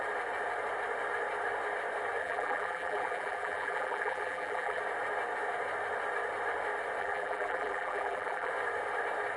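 Soundtraxx Tsunami DCC sound decoder in an HO-scale ALCO C-630 model playing a steady ALCO diesel engine idle through the model's tiny speaker, thin, with little bass.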